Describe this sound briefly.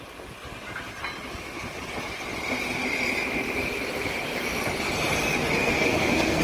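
EN57 electric multiple unit running by on the line.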